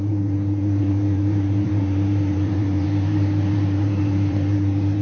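Steady low hum with one steady higher tone over faint hiss. The stirring of the dry powder is not clearly heard.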